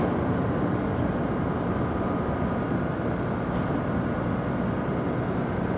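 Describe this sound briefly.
Car ferry's engines and machinery running steadily while berthing, a constant rumble with a few brief faint knocks.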